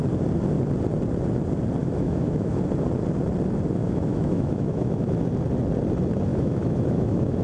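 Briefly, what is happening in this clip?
Rotax 582 two-stroke engine of a Quantum flex-wing microlight running steadily in cruising flight, mixed with wind rushing over the microphone.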